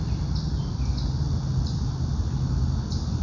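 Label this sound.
insect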